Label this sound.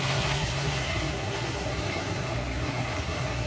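train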